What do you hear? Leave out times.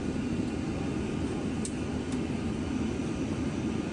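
Steady cabin noise inside a Boeing 777 while it taxis.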